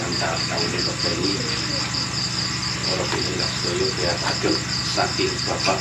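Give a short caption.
Crickets chirping in a steady, even pulse over a constant low hum, with faint murmuring voices.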